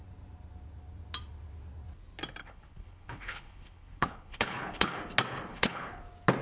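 Soft-faced mallet banging a gear onto its shaft in a Puch ZA50 moped engine case, struck through a rag: about ten hard blows, a few spaced ones and then a quick run of them over the last three seconds.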